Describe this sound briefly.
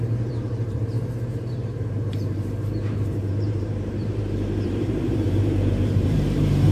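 Electric angle grinder grinding a curved metal part.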